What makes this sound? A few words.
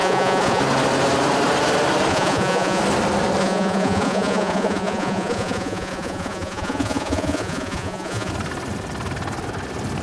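jet engine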